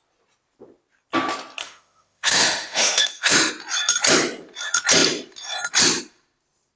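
A nail puller being driven into a maple slab to dig out an embedded nail: about six sharp knocks roughly a second apart, getting louder.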